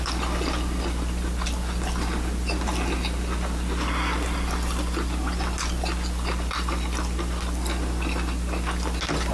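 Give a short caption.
People chewing food, the soft mouth clicks and smacks of eating a pita wrap.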